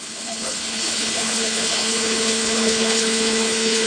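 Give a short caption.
Underground hydraulic drill rig running with a steady hiss and hum.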